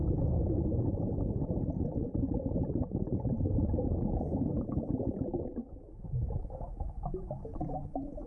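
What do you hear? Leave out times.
Scuba breathing through a regulator underwater.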